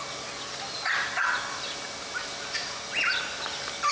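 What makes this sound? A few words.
animal call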